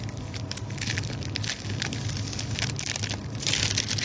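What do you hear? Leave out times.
Plastic and paper food packaging crinkling and rustling as an instant tteokbokki cup is unwrapped and its lid and sauce packet are handled, in two stretches, over a steady low hum.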